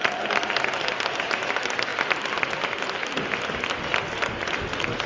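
Audience applauding: many hands clapping together, starting suddenly and easing off slowly toward the end.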